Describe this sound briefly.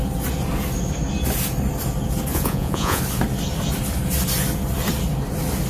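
Cardboard box flaps being opened and the packing inside handled: scattered rustles and taps.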